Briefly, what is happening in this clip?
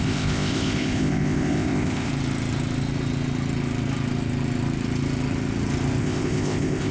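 Ariens Sno-Thro snowblower's 5-horsepower Tecumseh Snow King engine running steadily while clearing snow, growing slightly fainter as the machine moves away.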